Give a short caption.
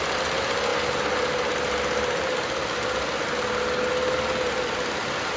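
Diesel engine of a wooden fishing boat running hard under load, its note wavering slightly in pitch a few times, over a steady hiss of wind and surf.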